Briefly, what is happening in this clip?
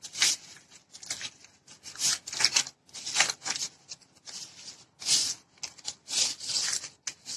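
Irregular rustling, crinkling and light clicks from hands rolling a rice-and-seaweed roll in a bamboo sushi mat, one hand in a thin plastic glove.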